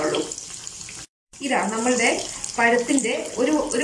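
A woman talking over battered banana fritters deep-frying in hot oil, a faint sizzle under her voice. The sound cuts out for a moment a little over a second in.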